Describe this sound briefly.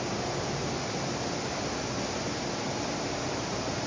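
Hong Kong MTR Island Line M-Train heard from inside the carriage while running through a tunnel: a steady roar of wheels on rail with a faint hum underneath.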